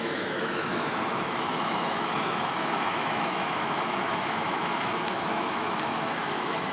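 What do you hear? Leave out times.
Kitchen blowtorch flame hissing steadily, warming the steel ring around a frozen strawberry insert so it will release.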